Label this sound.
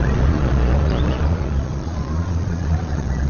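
wind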